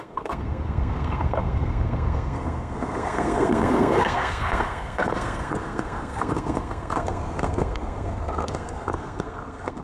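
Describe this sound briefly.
Skateboard rolling on street pavement, its wheels making a steady rolling rumble, with sharp clacks of the board popping and landing several times.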